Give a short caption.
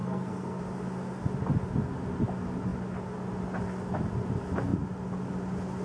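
A steady low mechanical hum runs through.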